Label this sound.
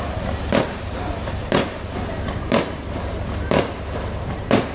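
fireworks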